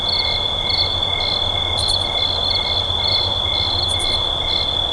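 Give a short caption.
Suburban night ambience: a chorus of night insects, one giving a steady high trill while others chirp in a regular rhythm at two pitches, over a low distant rumble.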